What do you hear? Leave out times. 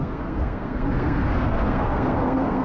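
Outdoor ambience of passing road traffic.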